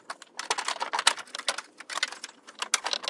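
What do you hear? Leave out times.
Irregular metallic clinks and rattles of hand tools and metal fittings as AC lines are unbolted and worked loose in a truck's engine bay.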